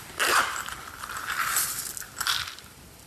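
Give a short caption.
Hands handling a small red bird-shaped purse and slime add-ins.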